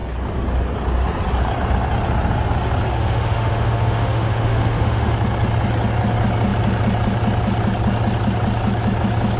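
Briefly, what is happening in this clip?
Detroit DD15 inline-six diesel engine idling steadily, its crankcase open at the oil filler, with blowby from a cylinder compression leak.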